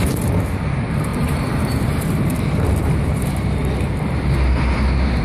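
Steady street traffic noise with wind rumbling on the microphone.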